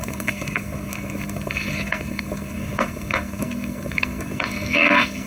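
Philips AR060 radio's speaker between stations while the tuning wheel is turned: faint hiss over a steady low hum, broken by several sharp clicks and crackles and a brief snatch of signal about five seconds in.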